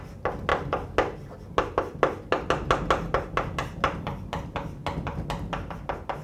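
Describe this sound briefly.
Chalk writing on a blackboard.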